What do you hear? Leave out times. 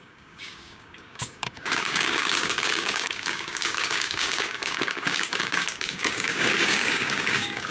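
Plastic snack packet being crinkled and handled: a few scattered crackles.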